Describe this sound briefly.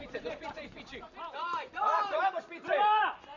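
Referee's whistle.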